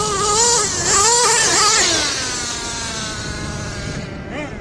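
Kyosho USA-1 RC monster truck's nitro engine revving up and down in quick surges, then falling in pitch as it slows around two seconds in, before revving in quick surges again near the end. A low wind rumble runs underneath.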